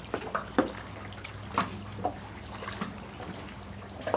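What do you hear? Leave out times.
Fillet knife cutting through a flounder behind the head: scattered short clicks and crunches as the blade works through bone and taps the plastic cutting board.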